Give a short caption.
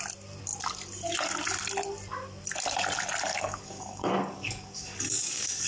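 Water poured from a drinking glass into a stainless steel pot onto a bed of sugar, in separate pours.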